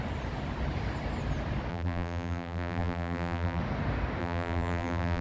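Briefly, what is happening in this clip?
Steady low rumble of road traffic, no single vehicle standing out.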